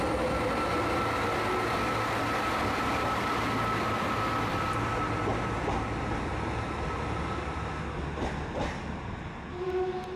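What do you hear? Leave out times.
NI Railways 3000 Class diesel multiple unit pulling away from the platform.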